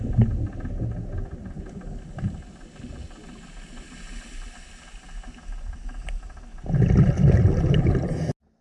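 A scuba diver's exhaled bubbles from the regulator, heard through an underwater camera: a low bubbling rush at the start that fades, then a louder burst about six and a half seconds in, with a few faint clicks. The sound cuts off suddenly near the end.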